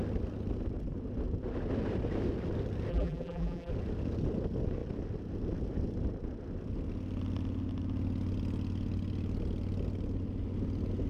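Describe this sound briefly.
Motorcycle engine running steadily while riding, heard from the bike itself.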